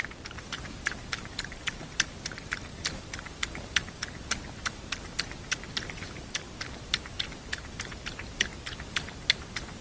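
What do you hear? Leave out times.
A fox lapping water.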